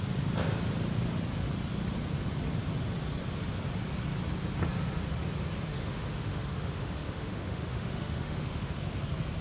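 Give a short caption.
Steady low rumble of background noise.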